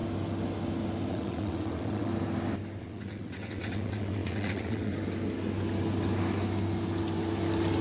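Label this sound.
skid steer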